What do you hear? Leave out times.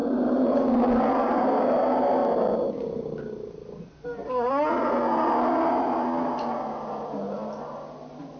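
A tiger roaring.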